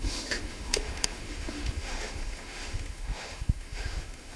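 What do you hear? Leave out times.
Mountain bike riding down a rocky forest trail, heard from a camera on the bike.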